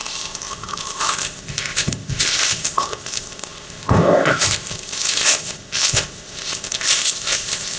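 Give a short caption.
Speckled slime being squeezed in its tub, pulled out and stretched by hand, with crackling, crinkling and sticky tearing sounds.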